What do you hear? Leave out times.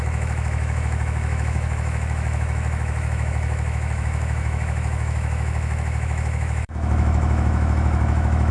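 Boat engine running steadily under way, a constant low drone.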